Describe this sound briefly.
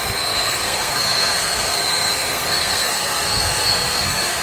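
Chainsaw running at high revs as it cuts into a spruce trunk, its pitch wavering slightly under load.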